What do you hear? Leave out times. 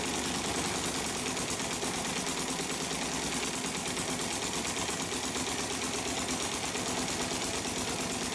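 Stuart Sandhurst model gas engine running steadily on gasoline, firing in a rapid, even stream of sharp exhaust pops.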